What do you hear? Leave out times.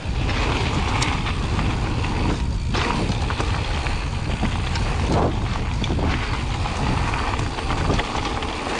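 Wind buffeting the microphone while an e-mountain bike rides a gravel trail, its tyres rumbling over the stones, with frequent short knocks and rattles from the bike on the rough surface.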